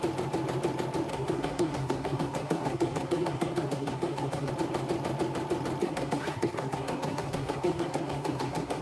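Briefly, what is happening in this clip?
CNY E960 computerised embroidery machine stitching a design, its needle bar and hoop drive keeping up a fast, even, unbroken rhythm. This is the test stitch-out after repair of its jammed drive, and it runs smoothly with no thread breaks.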